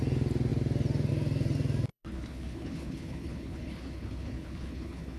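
A steady low engine hum. It cuts out for an instant about two seconds in and comes back quieter.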